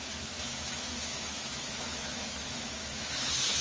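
Chilli, garlic and shallot spice paste sizzling steadily in hot oil in an aluminium wok. The sizzle grows louder near the end as the paste is stirred with a metal spatula.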